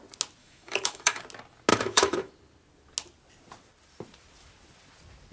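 Short clusters of clicks and clatter from objects being handled, loudest a little after one and a half seconds in, then a few single light clicks.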